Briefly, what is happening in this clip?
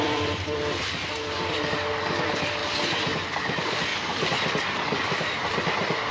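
An EMD diesel locomotive approaches with its engine drone growing louder.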